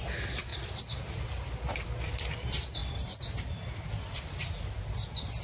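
A bird calling repeatedly, each call a pair of short, high, falling chirps, heard three times about two and a half seconds apart, over a low steady hum.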